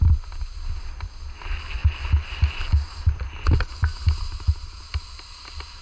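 Skis sliding over crusty spring snow, with a scraping hiss from about a second in that lasts a couple of seconds and one sharp knock just after it. Dull, irregular low thumps buffet the action camera's microphone throughout.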